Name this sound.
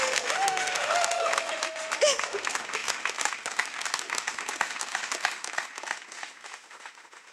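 applause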